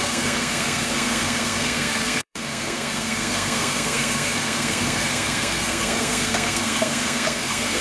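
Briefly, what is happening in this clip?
Water flowing in a steady stream into a stainless-steel tank of water, a constant splashing rush with a steady hum underneath.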